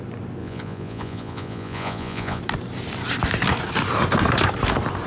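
Pages of a brand-new paperback picture book being turned by hand: crisp paper crinkling and crackling, faint at first, thickening about one and a half seconds in and loudest a little past the middle.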